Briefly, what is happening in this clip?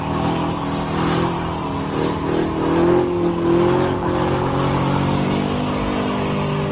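Car engine held at high revs during a burnout.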